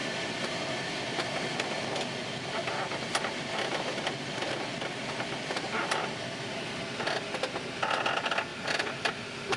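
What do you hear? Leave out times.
Steady rush of airflow over a glider's canopy, heard inside the cockpit during final approach.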